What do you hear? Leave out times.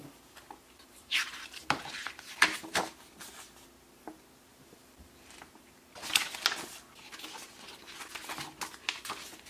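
Hands handling model-train packaging: clear plastic clamshell trays and plastic wrap crinkling, rustling and clicking in irregular bursts with short pauses between them.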